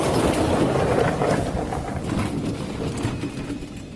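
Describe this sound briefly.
Small utility vehicle driving past over a gravel track.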